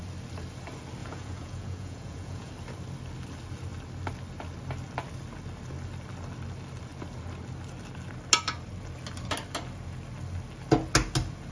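Ramen broth simmering in an aluminium pot over a steady low hum, while wooden chopsticks stir the noodles. In the second half the chopsticks knock against the pot several times in sharp clicks.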